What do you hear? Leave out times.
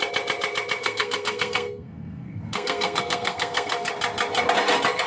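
Excavator-mounted hydraulic rock breaker hammering its chisel into rock.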